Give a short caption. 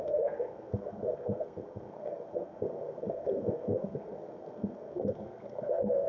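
Muffled underwater sound picked up through a camera's waterproof housing.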